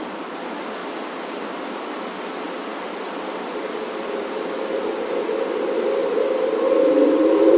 Walking Holme Tunnel reply
There was a reply!
Holme, Kirklees, UK